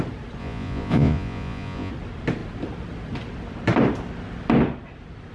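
A series of sharp knocks and taps as hands press and pat a self-adhesive foil-faced foam insulation liner onto the underside of a car's trunk lid. The loudest comes about half a second in, and two more loud ones come close together later on.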